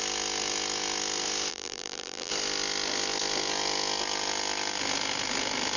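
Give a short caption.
Home espresso machine's vibration pump buzzing steadily while pulling a shot of espresso.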